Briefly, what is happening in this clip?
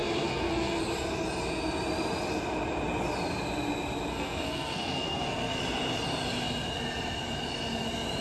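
R211A subway train running along the platform, its wheels squealing in repeated high rising-and-falling sweeps over a steady high whine and a rolling rumble. A low hum slowly drops in pitch.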